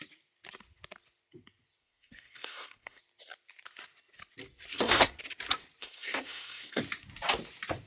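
Handling noise: rustling, clicks and rattles of things being picked up and moved, with a burst of loud knocks and rustling about four and a half seconds in.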